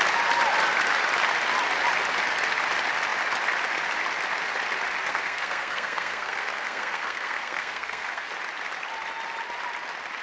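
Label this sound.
applause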